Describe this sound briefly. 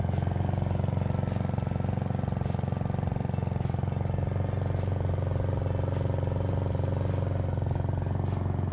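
Single-cylinder petrol engine of an HPG G46SHL-B walk-behind lawnmower running steadily under load while mowing grass.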